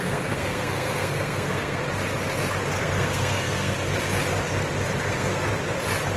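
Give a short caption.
Diesel engine of a JingGong JG100S wheeled excavator running steadily with a deep, even hum as the boom and bucket work.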